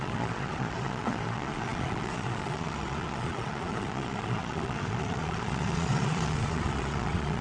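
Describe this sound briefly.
Epson ink-tank printer running its long initial setup cycle, a steady mechanical hum and whir from its motor.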